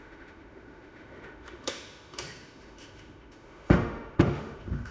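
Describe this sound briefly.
Manual caulk gun clicking as its trigger is squeezed to push caulk into the joint.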